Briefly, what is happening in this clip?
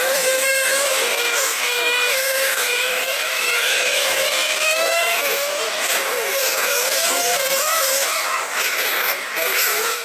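Several radio-controlled model racing cars lapping together, their high-pitched motors buzzing and sweeping up and down in pitch as they speed up and slow through the corners, one over another.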